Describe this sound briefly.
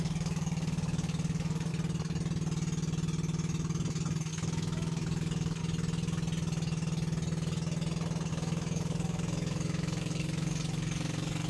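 Engine of a motorized bangka outrigger boat running steadily under way, a loud, even drone, with the hiss of water and wind over it.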